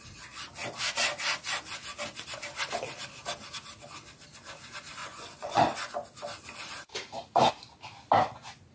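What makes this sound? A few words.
wax rubbing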